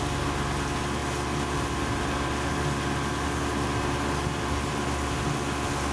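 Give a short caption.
Motorboat engine running steadily while the boat cruises on calm water, with wind and water noise.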